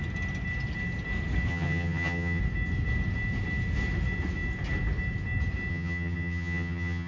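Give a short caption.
Freight train of open-top coal cars rolling steadily past at close range: a continuous low rumble of wheels on rail with occasional clicks, and a steady high-pitched ring running over it.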